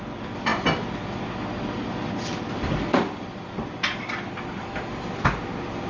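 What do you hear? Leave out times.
A ceramic soup spoon knocking and scraping against a ceramic pot of soup.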